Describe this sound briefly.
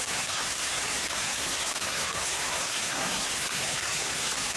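Steady hiss and patter of falling water.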